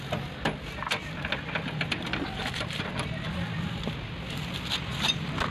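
Several sharp metallic clicks and taps of a brass flare nut and copper pipe being handled and fitted at an air conditioner's outdoor-unit service valve, the loudest in the first second or so, over a steady background hum.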